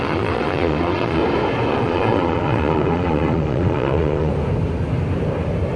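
Jet roar from the four-ship formation of Thunderbirds F-16 fighter jets flying past: a loud, steady rushing rumble.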